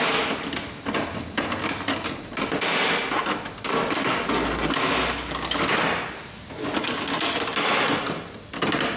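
Thin plastic control-panel cover of a Canon MP270 inkjet printer being pried off its hooks with a flat screwdriver: a run of small plastic clicks and taps, with several short scraping rubs as the cover is worked free.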